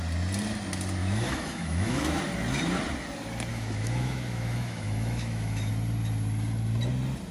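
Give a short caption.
Nissan Patrol's twin-turbo BMW M57 straight-six diesel working under load on a muddy off-road climb, its revs rising and falling over and over.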